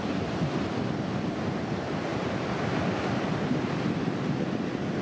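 Pacific Ocean surf breaking and washing in over a shallow beach: a steady rush of waves and foam with no pauses.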